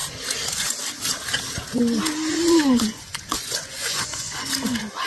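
Cleaver cutting into the crisp roasted skin of a pig head, with a few sharp cracks, the loudest a little past halfway.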